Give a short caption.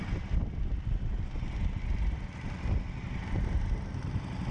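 Yamaha TDM 900's parallel-twin engine running under way, heard with heavy wind rush and buffeting on a helmet-mounted microphone.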